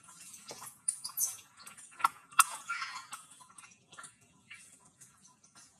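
Dry leaves and twigs crackling and rustling irregularly under a walking macaque's feet, with a sharp snap just under two and a half seconds in.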